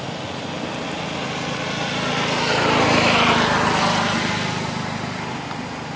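A motor vehicle driving past, growing louder to its loudest about three seconds in and then fading away.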